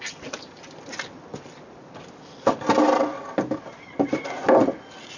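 Wooden pallet being put down and shifted on paving slabs: wood knocking and scraping, loudest about three seconds in and again near the end.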